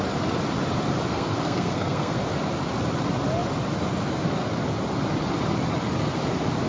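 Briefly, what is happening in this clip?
Steady rush of rough, breaking surf and wind, mixed with the engines of small outrigger fishing boats running out through the waves.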